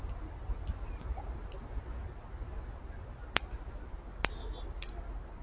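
A bird pecking at seed in a plastic feeder dish close to the microphone: three sharp clicks in the second half, about half a second to a second apart, over a steady low rumble.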